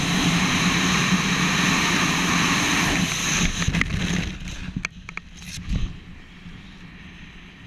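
Wind rushing hard over the jumper's camera mic in BASE-jump freefall. It drops off about three and a half seconds in as the parachute opens, with a few sharp snaps and a loud thump near the opening. Softer wind follows under the open canopy.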